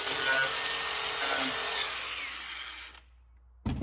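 Angle grinder fitted with a Warrior chainsaw-tooth wood carving disc, cutting and carving into a wood board. About two and a half seconds in it is switched off and fades as it spins down, then a short dull thump near the end.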